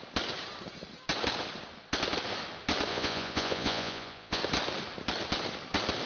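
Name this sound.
fireworks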